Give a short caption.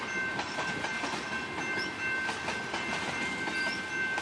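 Freight train of tank cars rolling past a level crossing: a steady rumble with the clickety-clack of wheels over rail joints.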